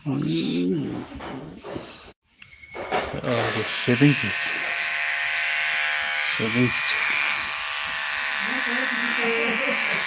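Handheld electric hair trimmer buzzing steadily as it is run over chin and neck stubble, starting about two and a half seconds in. Short bits of a man's voice come before it and over it.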